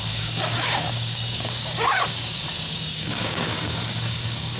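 Zipper and heavy nylon fabric of an inflatable paddleboard's carry backpack being worked open: a few short rasps, the loudest about two seconds in.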